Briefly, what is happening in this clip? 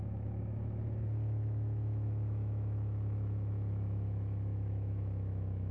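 Honda Transalp XL750's 755 cc parallel-twin engine running steadily on the road under light throttle.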